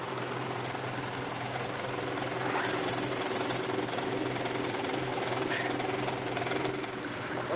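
Vehicle engine idling with a steady low hum that fades out near the end.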